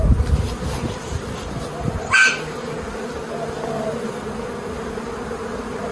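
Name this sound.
honeybees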